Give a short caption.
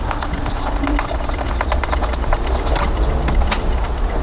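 Scattered metal clinks and knocks of hand tools and fasteners as the rocker cover is taken off an MGB's four-cylinder engine.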